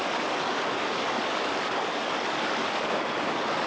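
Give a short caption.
Creek water cascading over boulders in small waterfalls, a steady rush of white water.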